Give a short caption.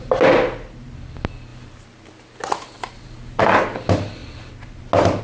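Hands opening and handling a cardboard iPhone 8 Plus box.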